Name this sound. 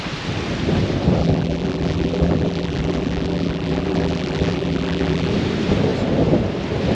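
wind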